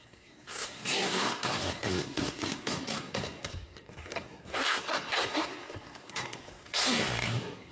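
Hands rubbing, squeezing and folding a long inflated latex modelling balloon: the rubber squeaks and scrapes in several stretches of a second or more, with quieter gaps between.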